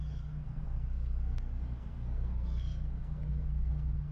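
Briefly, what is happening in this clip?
A steady low motor hum runs throughout.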